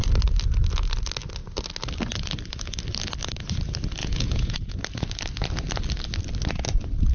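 Wood fire crackling in a steel fire pit, with many sharp, irregular snaps and pops over a low rumble, as a duck is held in the flames to singe its feathers.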